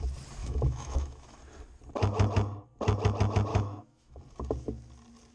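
Two short bursts of rapid, evenly spaced clicking, about a dozen a second, typical of an airsoft electric gun firing full-auto. They come about two and three seconds in, over the rustle of feet moving through long grass and undergrowth.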